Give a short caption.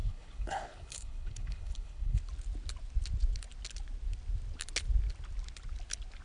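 Wind buffeting the microphone, with scattered small clicks and knocks.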